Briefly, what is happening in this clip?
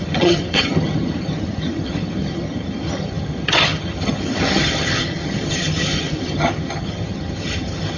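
Small clicks and taps of hobby tools and a model locomotive body being handled on a cutting mat.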